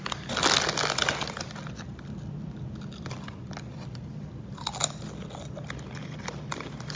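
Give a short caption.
A person biting and chewing crunchy Hot Cheetos close to the microphone.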